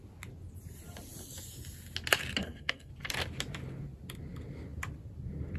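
Small clicks and taps of a tempered-glass screen protector being handled and set against an iPhone's screen, with a brief crinkling hiss of its plastic film about half a second in.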